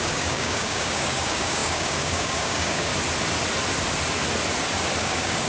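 Steady rush of water pouring from a children's water-play structure into a shallow pool, an even wash of noise with no breaks.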